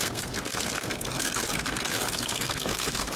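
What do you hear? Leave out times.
Blind-box packaging being opened by hand: a cardboard box is torn open and the foil bag inside is crinkled and ripped to free a small vinyl figure. Scattered crackles and short tears come first.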